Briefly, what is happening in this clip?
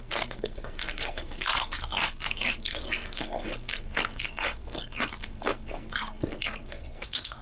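Person biting and chewing crispy fried chicken wings, the fried coating crunching in irregular crackles.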